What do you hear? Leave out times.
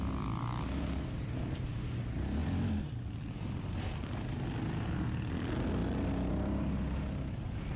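ATV engine running under load at speed across soft sand, with wind rushing over the mounted camera's microphone. The engine note rises and falls with the throttle.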